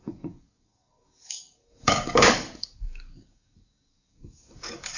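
Scissors snipping through vinyl electrical tape, followed by handling sounds as the scissors are set down on a table and the tape is worked by hand, with one louder, brief scraping rustle about two seconds in and another near the end.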